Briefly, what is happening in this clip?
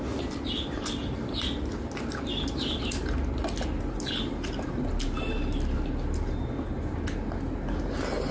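Close-miked eating sounds of a person chewing a mouthful of rice and dal.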